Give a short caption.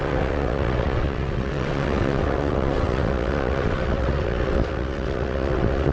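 A scooter's motor runs steadily as it rides along a street, with road and wind rumble.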